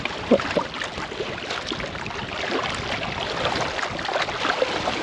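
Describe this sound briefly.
Small waves lapping and splashing against a rocky shoreline, a steady wash with many small crackles.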